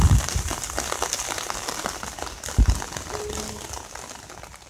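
Outdoor ambience: a faint steady hiss with light crackling, broken by low rumbling gusts of wind on the phone microphone at the start and again about three seconds in, fading toward the end.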